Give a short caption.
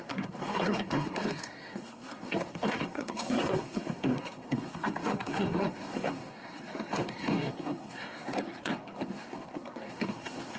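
Plastic interior door trim panel of a 1999 Toyota Sienna being worked onto the door by hand: scattered knocks, clicks and rubbing as it is hooked over the top of the door and pressed into place.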